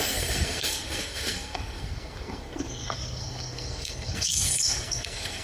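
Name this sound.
outdoor ambience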